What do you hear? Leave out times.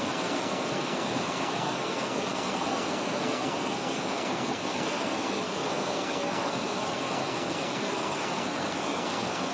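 Mountain stream tumbling over a small rocky cascade: a steady, even rush of water.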